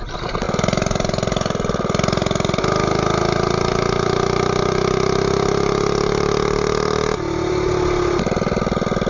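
Single-cylinder 98cc Coleman 3hp mini bike engine pulling away under throttle on a 0-30 mph acceleration run. Its pitch climbs slowly for several seconds, then drops abruptly to a lower steady note about seven seconds in.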